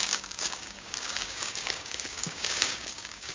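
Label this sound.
plastic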